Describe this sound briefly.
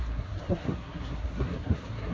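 Wind buffeting the microphone: a heavy, uneven low rumble that swells and drops in gusts.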